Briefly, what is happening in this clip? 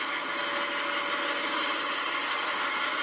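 Battery-powered electric winch motor running with a steady whine as it pays out cable to lower the loaded lift platform.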